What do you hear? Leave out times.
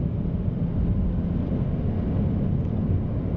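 Cabin sound of a 2005 Honda Element 4x4 on the move: the four-cylinder engine and the road make a steady rumble, and the engine tone rises as the car picks up speed.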